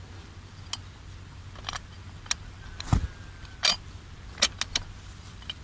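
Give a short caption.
Rusty steel foothold trap and its chain being handled and set: scattered metallic clicks, clinks and chain jingling.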